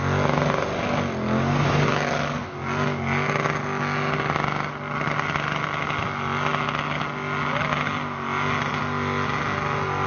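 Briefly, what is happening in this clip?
Mazda burnout truck's big-block engine held high in the revs through a long burnout, its pitch wavering up and down over the noise of spinning tyres.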